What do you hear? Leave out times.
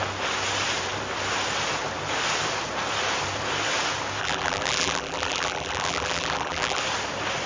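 Motorboat under way: a steady low engine drone under the rush of water along the hull and wind buffeting the microphone.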